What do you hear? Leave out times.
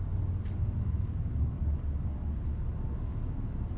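Wind buffeting the microphone: a steady, gusting low rumble.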